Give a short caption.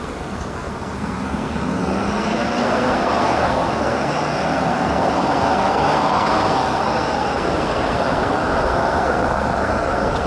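A distant motor vehicle passing.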